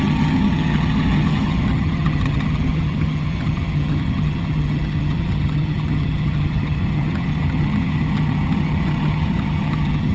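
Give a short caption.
Cruiser motorcycle engine running steadily at road speed.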